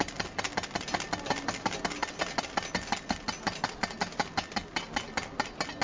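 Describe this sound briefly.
Rapid chopping of hard candy rods with a cleaver on a stainless steel table.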